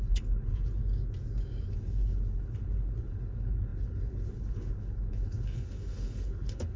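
Low, steady rumble of a car driving slowly, heard from inside the cabin, with a couple of faint clicks.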